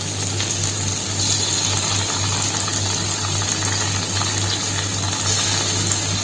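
Chopped onion frying in hot mustard oil in a kadhai, a steady sizzle, with a steady low hum beneath it.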